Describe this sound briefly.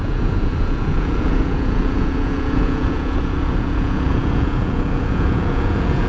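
Honda XRE300's single-cylinder engine running while the motorcycle rides along at a steady speed, with wind rushing over the microphone.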